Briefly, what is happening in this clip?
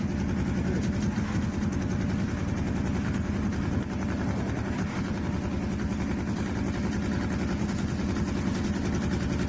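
CNC automatic hole-punching machine running, its punch heads striking the sheet in a fast, steady rattle over a low machine drone.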